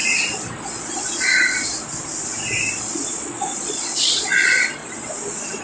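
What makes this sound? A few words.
bird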